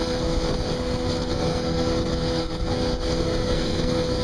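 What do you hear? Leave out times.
Tow boat's engine accelerating hard from a deep-water start to barefoot skiing speed.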